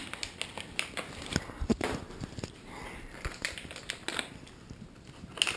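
Irregular clicks, taps and crinkling from things being handled right next to the microphone, with a few louder knocks about one and a half seconds in and near the end.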